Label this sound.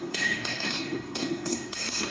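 hammer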